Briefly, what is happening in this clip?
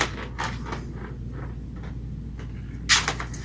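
Plastic ball-track cat toys being batted by cats: scattered sharp clicks and knocks, with stretches of continuous rattling as a ball runs round the plastic track.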